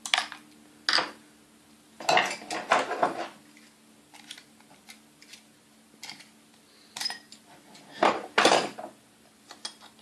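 Metal hand tools and parts clinking and clattering against a vintage Sunbeam Mixmaster's painted metal motor housing and the workbench as it is taken apart. There are two sharp clinks in the first second or so, a burst of clatter around two to three seconds in, light ticks, then another burst near the end.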